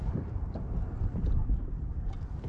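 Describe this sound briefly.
Wind rumbling on the microphone in an open boat, with scattered light clicks and knocks as a crappie is unhooked and handled on the deck.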